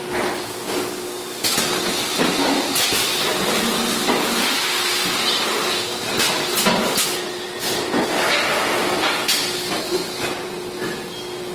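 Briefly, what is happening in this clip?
Industrial plastics-processing machinery running.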